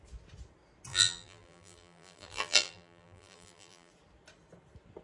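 Kitchen utensils and dishes clinking and clattering on a counter: two sharp, ringing clatters, about a second in and again near three seconds, with lighter taps between and after.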